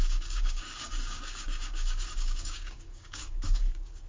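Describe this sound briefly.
Sandpaper rubbing back and forth over a resin model part, smoothing a glue-filled seam.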